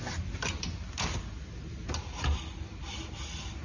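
Metal parts clicking and knocking at an e-bike's rear axle and dropout as they are handled by hand, with light rubbing in between; the two loudest knocks come about a second in and again near two and a half seconds.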